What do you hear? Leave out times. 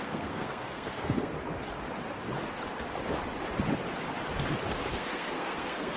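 Steady rush of a whitewater river running over rocks.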